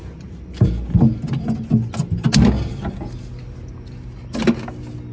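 A replacement car battery and its cable clamp being handled and set into a metal battery box: several knocks and clunks, the loudest near the middle, over a steady low hum.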